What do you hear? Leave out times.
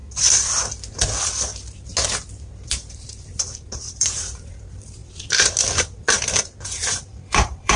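Silicone spatula scraping and folding soft creamed butter, sugar and egg batter around a stainless steel bowl, in short separate wet strokes.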